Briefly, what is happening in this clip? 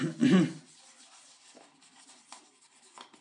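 Cloth rubbing toothpaste in small circles on a plastic car turn-signal lens, polishing off the dull, faded surface layer.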